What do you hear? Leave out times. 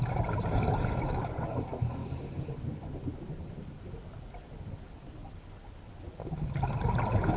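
Scuba diver breathing through a regulator, heard underwater.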